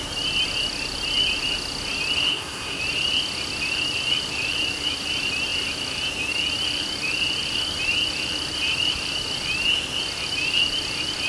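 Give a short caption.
A chorus of calling frogs: a dense band of fast, repeated chirping.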